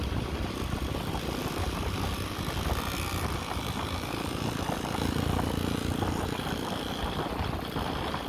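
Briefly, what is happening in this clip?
Motorcycle engine running steadily while riding, heard from on the bike, with a continuous rush of wind and road noise.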